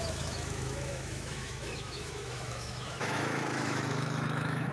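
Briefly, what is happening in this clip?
Motor vehicle engine running steadily.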